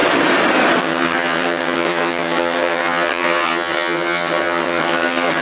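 Dirt bike engines revving up and down as riders race around a supercross track, over a steady din of arena noise.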